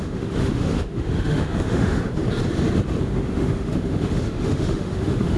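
Strong wind buffeting the microphone of a motorcycle riding at speed: a loud, gusting low rumble of wind noise that covers the bike's own sound.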